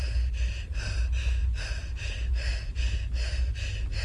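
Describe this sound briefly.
Wind buffeting the microphone of a camera riding along on a bicycle.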